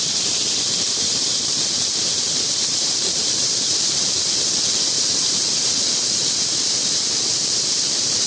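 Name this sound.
firework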